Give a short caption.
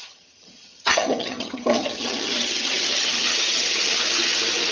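1980s Royal Doulton Ashton toilet flushing a bowl heaped with toilet paper.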